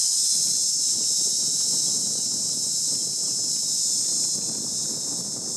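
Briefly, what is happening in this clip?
Loud, steady high-pitched hiss.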